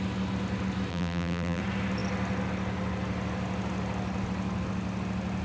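Chieftain tank's Leyland L60 two-stroke multifuel diesel engine running steadily as the tank drives slowly along, a constant low drone with a throbbing pulse.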